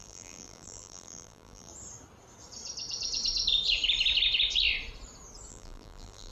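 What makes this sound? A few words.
animal calls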